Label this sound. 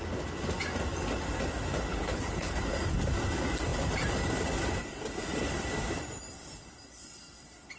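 train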